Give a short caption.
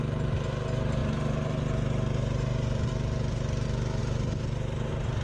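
Golden Horn 650X walk-behind cultivator's small engine running steadily under load as its rotor churns soil along the furrow.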